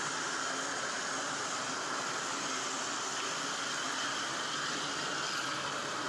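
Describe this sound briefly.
A motor-driven machine running loud and steady, with a hiss and a steady high whine.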